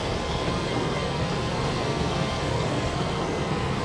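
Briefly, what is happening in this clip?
Steady whir of a standing FS Class E.464 electric locomotive, its cooling fans and auxiliary equipment running at rest.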